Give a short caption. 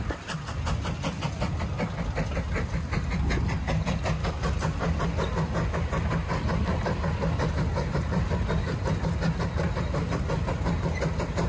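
Exhaust of the 150 Case steam traction engine chuffing in a quick, even beat as it pulls a long gang plow under load, over a steady low rumble.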